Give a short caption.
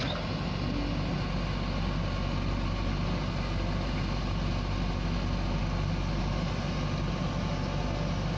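A heavy machine's diesel engine running steadily.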